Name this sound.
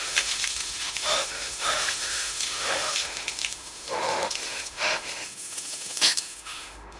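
garden hose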